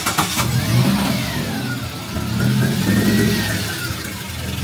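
A motor vehicle's engine nearby: about a second of rapid, even clattering, then the engine running with a low hum whose pitch rises and falls.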